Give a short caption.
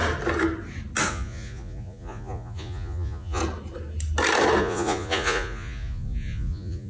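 Clicks and clatter of a sewing machine's metal bobbin case being taken out of the bobbin area and handled with a bobbin in it.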